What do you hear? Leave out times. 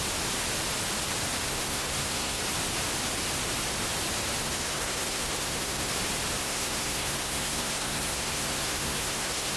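White noise: a steady, loud, even hiss, strongest in the high frequencies.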